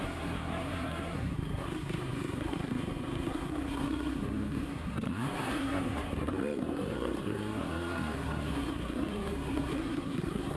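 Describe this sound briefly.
Off-road motorcycle engine running steadily under load while riding a rough dirt trail, heard from the rider's seat.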